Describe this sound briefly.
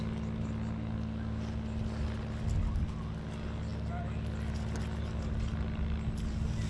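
A steady low motor drone made of several even pitches, running at a constant speed.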